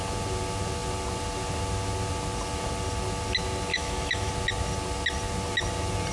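Blacksmith lapwing giving six sharp, metallic 'tink' calls in quick succession about halfway through: its alarm call at an African harrier-hawk. A faint steady hum lies underneath.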